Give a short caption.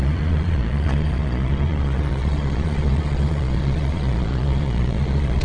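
Steady low drone of idling diesel truck engines.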